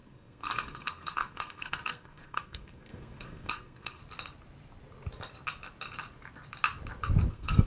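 Toy poodle eating from a plastic bowl: spells of crisp crunching and clicking, with short pauses between, and a few low thumps near the end.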